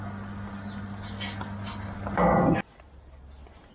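A steady low machine hum that cuts off abruptly about three seconds in, just after a short loud sound.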